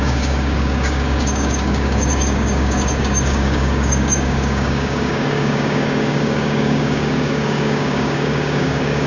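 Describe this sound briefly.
Komatsu compact excavator's diesel engine running steadily while its hydraulics swing and grapple logs, with a few knocks of wood.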